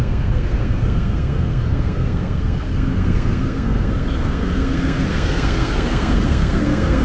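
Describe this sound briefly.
Street traffic: a steady low rumble of cars.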